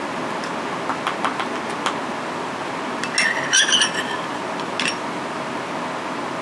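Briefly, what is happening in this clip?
Metal table knife clinking and scraping against a ceramic plate: a few light clicks.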